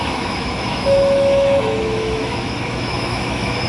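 A two-tone train horn blast about half a second in: a high note held for under a second, then a shorter, lower note. Behind it is steady railway noise.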